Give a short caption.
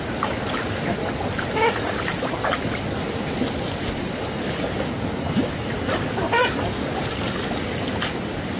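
Ducks giving a few short, faint calls.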